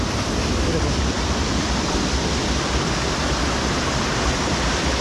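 Steady, loud rush of flowing water from the stream that feeds the fish pond.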